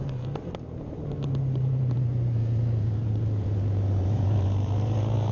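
Classic racing motorcycle engine heard onboard. The engine note drops back for about a second, then pulls steadily through a bend, with the revs climbing in the last couple of seconds.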